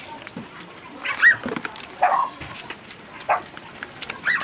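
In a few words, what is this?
animal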